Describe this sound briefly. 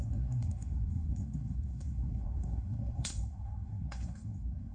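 Wood campfire crackling.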